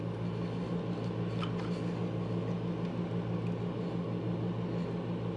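A steady low hum with a few even tones, with a couple of faint small clicks about one and a half seconds in.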